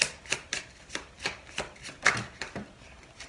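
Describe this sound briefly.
A deck of oracle cards being shuffled by hand.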